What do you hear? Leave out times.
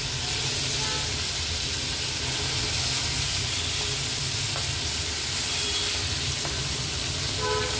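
Marinated hilsa (pala) fish pieces sizzling steadily in shallow oil in a nonstick pan, over a steady low rumble.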